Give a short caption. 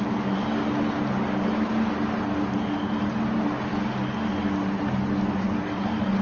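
Soft ambient meditation background: a steady low drone of a few held tones under a gentle, water-like wash of noise.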